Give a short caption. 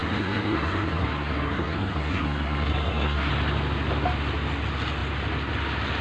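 Red-and-cream passenger coaches of a State Railway of Thailand train passing at speed, their wheels running loudly over the rails.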